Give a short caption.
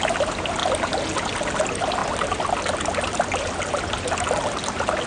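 Gas bubbles rising and breaking at a pond's surface, a steady babble of small gurgles and pops.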